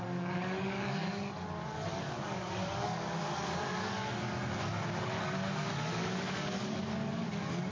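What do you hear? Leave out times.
Engines of a pack of stock cars racing together, several revving at once, their pitches rising and falling over one another as they accelerate and lift off.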